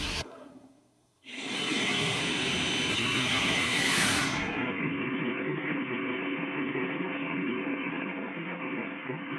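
A loud, steady rushing rumble of sound-design noise, train-like, that cuts in suddenly after a brief lull, carries a faint falling whistle for a moment, and becomes muffled about four and a half seconds in.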